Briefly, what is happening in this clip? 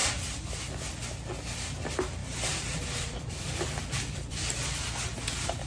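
A child chewing crunchy fried dumplings.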